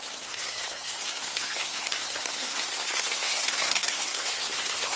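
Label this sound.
bubbling water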